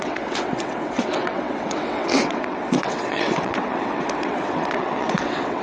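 Movement along a dirt and gravel path: a steady faint rushing noise with scattered irregular clicks and crunches.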